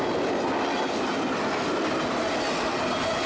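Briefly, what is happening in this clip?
CSX intermodal freight train cars passing at speed: steady wheel-on-rail noise, with a held tone and wavering high squeal from the wheels.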